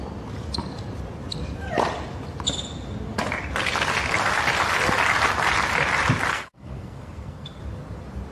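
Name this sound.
tennis ball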